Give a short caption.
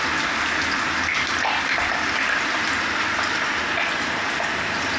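Spice-marinated chicken pieces frying in hot oil, freshly added: a steady sizzle with scattered pops and crackles.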